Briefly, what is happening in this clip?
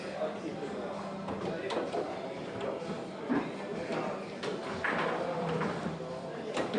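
Foosball rally on a Rosengart table: sharp clacks of the ball striking the plastic men and table walls, and rods knocking against the bumpers.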